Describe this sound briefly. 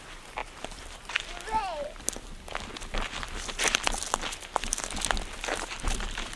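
Footsteps of two people walking through dry grass and crop stubble: many short crisp crunches.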